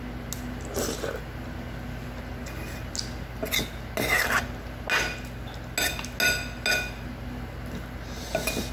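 Metal spoon and chopsticks clinking and scraping against a ceramic bowl while eating, with about half a dozen sharp ringing taps in the middle, the loudest about four and a half seconds in.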